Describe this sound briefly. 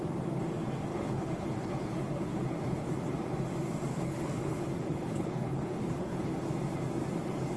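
Steady cabin noise inside a Boeing 737-800 in flight: a low, even drone from its CFM56 engines mixed with air rushing past the fuselage, heard from a window seat.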